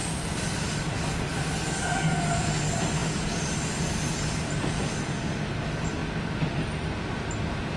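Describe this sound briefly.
Diesel railcar running steadily along the track, with a constant engine drone and the clatter of wheels over the rails.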